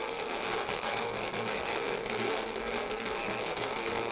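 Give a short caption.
A cloudburst of very heavy rain drumming on the car's roof and windscreen. It is a dense, steady din, loud enough to overload the recording.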